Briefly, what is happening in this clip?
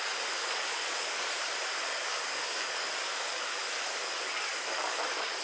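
Muddy floodwater rushing and gushing in a steady torrent across pavement during a heavy downpour, with a faint steady high tone running through it.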